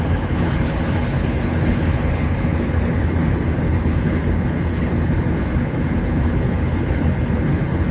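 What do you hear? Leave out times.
Steady cabin noise inside a Boeing 737-800 in flight, heard from a window seat over the wing: the low drone of its CFM56-7B turbofan engines mixed with rushing airflow and a faint steady hum.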